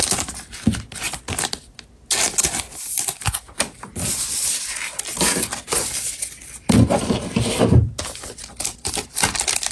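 Trading-card booster pack wrapper being torn open and crinkled: sharp crackles and clicks, then a longer tearing rustle in the middle, with a couple of dull handling bumps about seven seconds in.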